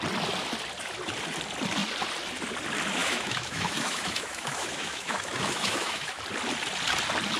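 Sea water rushing and splashing along a sit-on-top kayak's hull as it is paddled hard, swelling with each paddle stroke.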